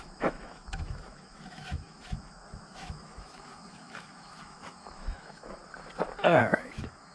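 Crickets chirping steadily in the background, with a few light knocks as timber braces are handled. About six and a half seconds in, a brief voice-like sound with a bending pitch is the loudest thing.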